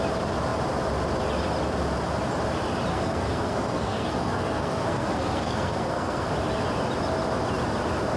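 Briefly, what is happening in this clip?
Dawn outdoor ambience: small birds chirping here and there over a steady low rumble of background noise.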